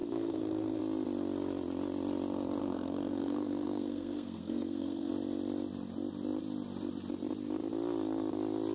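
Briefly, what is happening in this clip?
125 cc dirt bike engine running under throttle while riding. The pitch dips briefly and climbs again a few times.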